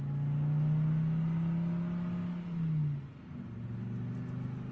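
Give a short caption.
Vehicle engine driving over a gravel track.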